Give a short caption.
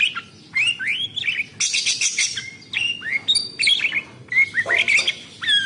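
Small pet parrots chattering: a rapid, nearly unbroken run of chirps, short rising and falling whistles and squawks.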